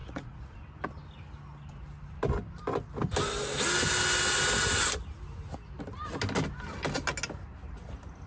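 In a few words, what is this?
cordless drill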